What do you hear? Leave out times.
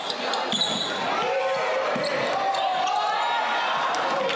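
Basketball game play in a large gym: a ball bouncing on the hardwood floor, sneakers squeaking, and players' and spectators' voices.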